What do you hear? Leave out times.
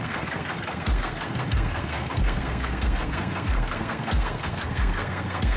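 A fishing boat's engine running at idle.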